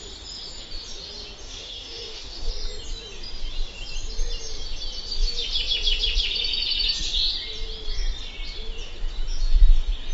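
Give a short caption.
Woodland birdsong: several small birds chirping and trilling.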